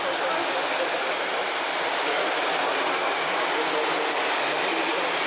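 A row of Concept2 rowing machines running together at race pace, their air-resistance fan flywheels whirring into one steady whooshing noise.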